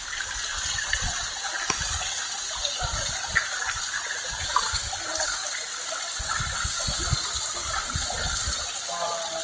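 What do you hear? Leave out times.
Steady rush of running water.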